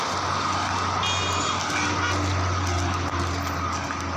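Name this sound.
traffic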